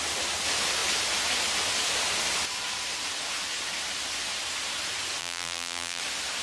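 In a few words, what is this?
rushing noise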